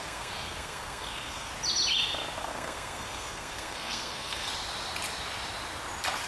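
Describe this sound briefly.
Woodland birds calling.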